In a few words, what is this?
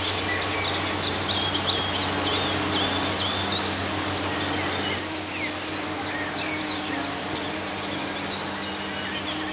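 bird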